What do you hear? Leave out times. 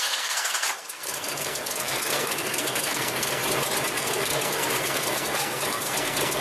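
2002 Nissan Frontier's 3.3-litre V6 running with a loud, rapid, steady knocking: the engine is blown.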